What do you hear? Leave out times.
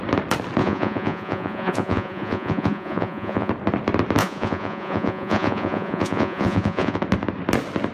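Fireworks going off all around.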